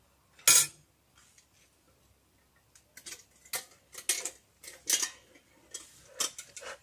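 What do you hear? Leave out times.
Metal beekeeping gear clinking and knocking as it is handled at the hive.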